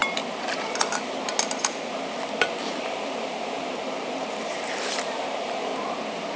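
Stainless steel bowls and a steel ladle clinking and knocking, a handful of sharp metallic clicks in the first three seconds, with a brief rustle about five seconds in, over steady room noise.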